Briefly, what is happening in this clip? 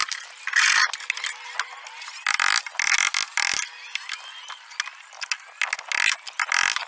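Hand tools working pallet wood.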